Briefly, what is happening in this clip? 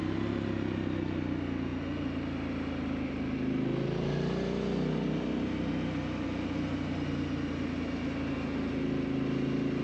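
2018 Triumph Street Scrambler's 900 cc parallel-twin engine through a Vance & Hines exhaust, heard while riding.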